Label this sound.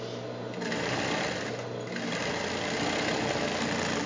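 sewing machine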